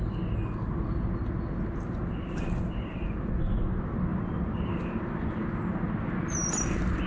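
Small backyard songbirds chirping: short calls every second or so, with one higher, thin note about six and a half seconds in, over a steady low background rumble.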